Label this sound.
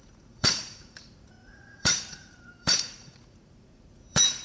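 rifle gunshot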